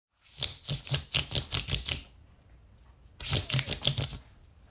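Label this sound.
tapping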